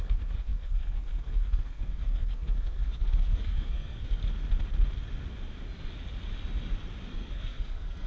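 Wind buffeting the microphone of a paraglider pilot's own camera in flight: a steady low rumble that surges and eases.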